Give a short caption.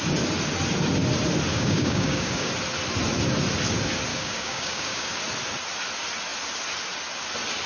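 Steady rain with thunder.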